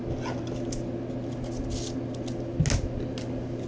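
Light clicks and taps from hands handling cards on a tabletop, with one sharper tap about three seconds in, over a steady electrical hum.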